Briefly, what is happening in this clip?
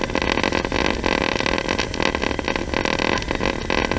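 Steady running noise of a moving vehicle heard from inside: a constant rumble with frequent small irregular knocks and rattles.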